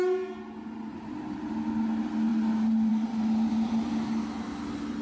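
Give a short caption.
Horn of the August Kranti Tejas Rajdhani Express, sounded in long held blasts.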